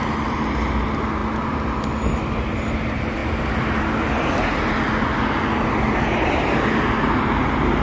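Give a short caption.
Road traffic on a wide multi-lane street: cars passing one after another, their tyre and engine noise swelling and fading.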